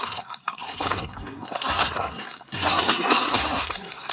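Muddy water splashing and sloshing as a toy car is swished back and forth by hand to wash off the mud, in uneven surges.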